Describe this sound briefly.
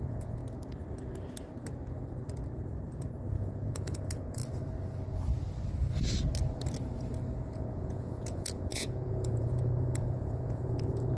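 Butterfly knife (balisong) spun through repeated rollovers: light metallic clicks and rattles of the handles swinging on their pivots around the blade.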